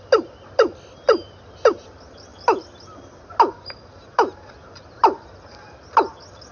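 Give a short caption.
A rail (gà nước) calling over and over.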